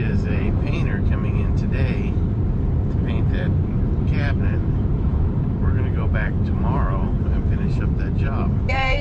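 Steady road and engine rumble inside a moving pickup truck's cab, with a man's voice talking over it.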